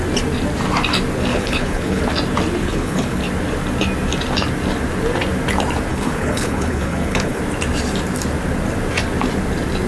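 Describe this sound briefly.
Close-miked chewing of a mouthful of KFC popcorn chicken rice bowl, with soft crunches and scattered mouth clicks over a steady low hum.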